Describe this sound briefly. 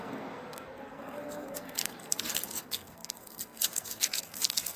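Packaging of a self rapid test kit being opened by hand: paper and plastic wrappers crinkling and tearing.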